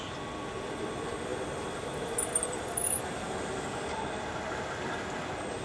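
A turned wooden piece being worked off a lathe jig: a brief, louder squeaking scrape about two seconds in, lasting about a second, over a steady background hum.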